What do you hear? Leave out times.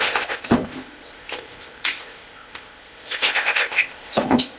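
Plastic lotion pump parts and a clear plastic bottle being handled and fitted together by hand: irregular small plastic clicks, scrapes and rustles, bunched in short flurries.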